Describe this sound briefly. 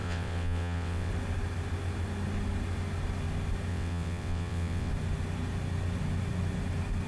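Steady low hum with a light hiss, the background noise of the recording.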